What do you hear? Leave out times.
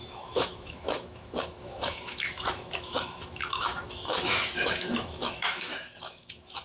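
A person chewing a mouthful of rice and broccoli close to the microphone.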